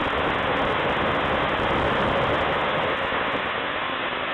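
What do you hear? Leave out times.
Snowmobile engine running at speed, heard loud and close from aboard the moving sled, with a steady rushing noise throughout.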